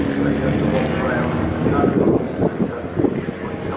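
Yamaha FZ750 race bike's inline-four engine running at low speed as the bike rides away, its note growing fainter after about two and a half seconds.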